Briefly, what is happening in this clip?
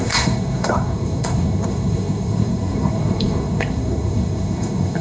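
Light, irregular clicks and taps of small objects handled on a wooden floor, about ten in all, a few with a short drip-like drop in pitch, over a steady low hum.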